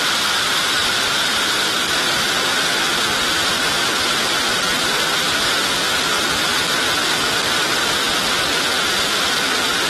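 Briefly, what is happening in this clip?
Loud, steady rush of airflow over a camera mounted on the fuselage of a Nimbus-2 sailplane in gliding flight, with steady whistling tones in the rush.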